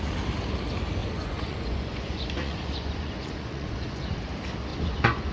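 Steady low outdoor rumble with a few faint clicks over it, and a sharp knock about five seconds in, followed by a smaller one.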